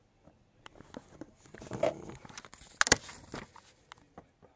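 Handling noise from the Flip video camera being moved and propped up on a desk: irregular knocks and clicks with rustling between them, the sharpest knocks about three seconds in.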